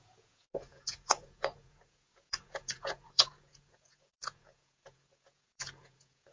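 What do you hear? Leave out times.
Close-miked eating sounds: a man chewing cucumber, with irregular crunches, wet clicks and smacks of the mouth.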